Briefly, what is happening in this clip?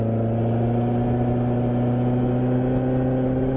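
Honda CBR1000RR-R Fireblade SP's inline-four engine heard from on board the moving bike. Its pitch rises and falls as the throttle is opened and rolled off.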